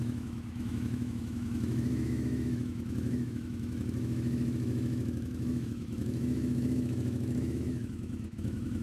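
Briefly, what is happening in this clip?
Harley-Davidson V-Rod's V-twin engine running throughout.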